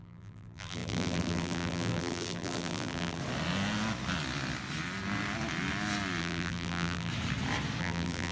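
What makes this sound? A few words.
motorcycles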